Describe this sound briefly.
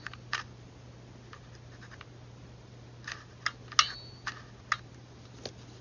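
Small handling clicks and taps as a hot glue gun and a ribbon-wrapped pen are worked by hand: about a dozen short, sharp ticks scattered irregularly.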